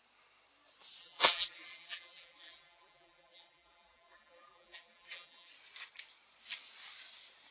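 Cricket trilling steadily, one continuous high-pitched note. A sharp knock about a second in is the loudest sound, with a few faint clicks and rustles around it.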